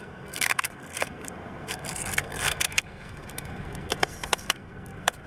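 Packing tape and a cardboard package being handled: a string of sharp crackles, scrapes and crinkles, with a few longer rasping stretches, over a steady low hum.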